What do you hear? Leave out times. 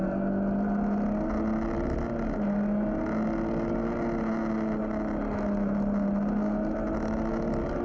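1600cc race car's engine heard from inside the cabin, running hard at high revs. Its pitch climbs and drops back several times as the revs rise and fall.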